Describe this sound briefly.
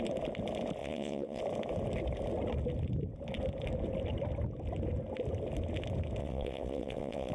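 Muffled water noise picked up by a camera held underwater: water sloshing and bubbling around the housing, with many small clicks and crackles.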